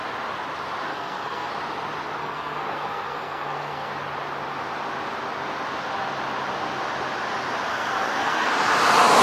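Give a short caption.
Boeing 747-8F cargo jet's four GEnx-2B engines during touchdown and landing roll.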